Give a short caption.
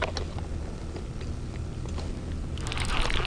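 Fishing reel being cranked while a hooked fish is played on the rod.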